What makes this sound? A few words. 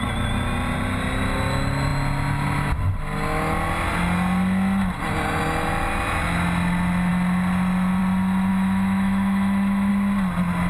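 motorcycle engine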